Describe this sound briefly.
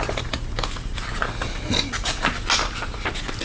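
Paper pages of a small book being handled and turned: a faint rustling with a couple of light clicks.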